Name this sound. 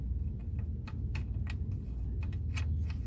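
nut and bolt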